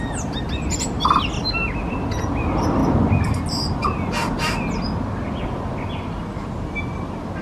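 Tūī singing: a quick mix of clicks, short gliding whistles and high notes, busiest in the first half and thinning out towards the end.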